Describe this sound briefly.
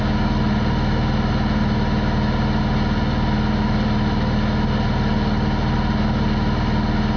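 Pietenpol Air Camper's Corvair air-cooled flat-six engine and propeller running steadily in level cruise flight, a constant drone that holds one pitch, mixed with wind rush.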